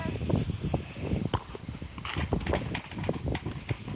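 A football struck once in a penalty kick about one and a half seconds in, a single sharp impact, with a fainter knock near the end. Wind buffets the microphone throughout, and children's voices are heard.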